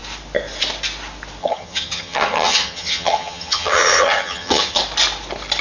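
Sipping from a small drinking glass, then sharp clinks and knocks of the glass and tableware, the loudest about two seconds in. A short breathy hiss comes about four seconds in.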